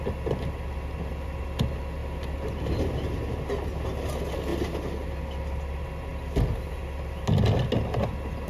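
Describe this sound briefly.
A Mack LEU garbage truck's natural-gas engine idling with a steady low hum. Bins and recyclables knock and clatter as they are emptied into the McNeilus rear-loader hopper.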